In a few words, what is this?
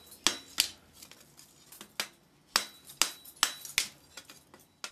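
hammer on anvil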